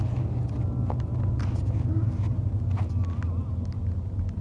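Car driving on the road, heard from inside the cabin: a steady low rumble of engine and tyre noise.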